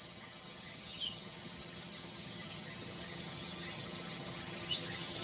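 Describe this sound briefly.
Insects chirring in one steady high-pitched trill.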